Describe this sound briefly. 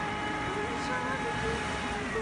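Steady rushing noise of hot water and steam pouring out of a burst pipe into the flooded street, with a car engine running in the water and a steady high whine through it.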